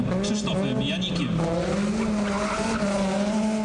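Honda Civic Type-R rally car's four-cylinder engine revving hard, its pitch rising and falling as the car is thrown through a tight turn, with tyre squeal from about halfway through.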